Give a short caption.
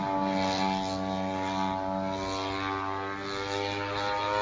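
Engine of a Hangar 9 Extra 300 radio-controlled aerobatic model plane flying overhead.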